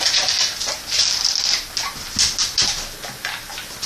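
A small dog moving about as it spins on command: soft ticks and patters, in short clusters, from its claws on the floor.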